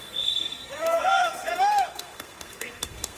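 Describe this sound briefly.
Shouts from coaches and spectators around a water polo game, too distant to make out as words, over the constant wash of the pool.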